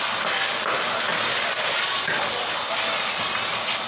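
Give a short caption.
Ground beef sizzling steadily over low heat in a speckled nonstick wok while a wooden spatula stirs and scrapes it, with a few sharp knocks of the spatula against the pan.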